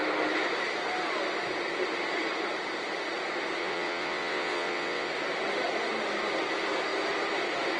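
Steady rushing hiss, with faint, indistinct voices under it that come up a little near the end.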